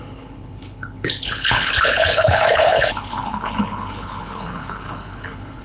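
Red wine poured from a glass bottle into a ceramic mug. A splashing pour starts about a second in, is loudest for about two seconds, then tapers off to a thin trickle.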